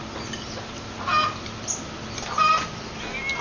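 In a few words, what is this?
chicken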